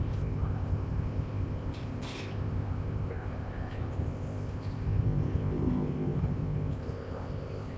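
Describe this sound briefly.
Tour coach's diesel engine running with a steady low hum, amid street traffic.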